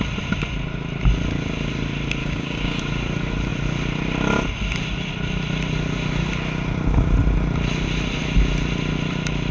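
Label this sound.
motorcycle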